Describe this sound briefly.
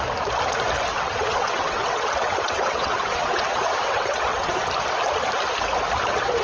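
Shallow creek running over rocks: a faint, steady rush of water.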